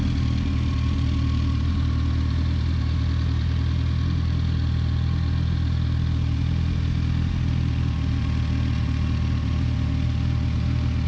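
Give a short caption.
Yamaha R1 inline-four engine in a Raptor quad idling steadily, with no revving.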